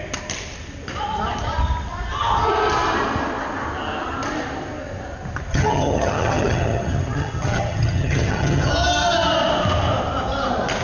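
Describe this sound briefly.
Badminton rally in a large, echoing gym: sharp smacks of rackets hitting the shuttlecock and thuds of feet on the hardwood floor, under players' voices.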